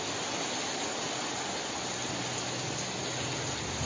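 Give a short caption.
Heavy rain falling steadily onto wet ground and puddles.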